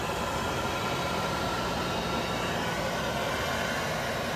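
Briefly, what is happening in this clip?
Twin-nozzle MAP gas torch burning with a steady hiss while a copper pipe joint is brazed.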